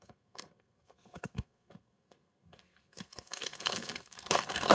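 A few faint ticks, then, about three seconds in, the foil wrapper of a Mosaic football card pack is torn open by hand with loud crinkling and tearing.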